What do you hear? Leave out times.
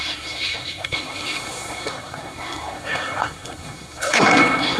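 Chickens clucking faintly in the background, in short scattered calls.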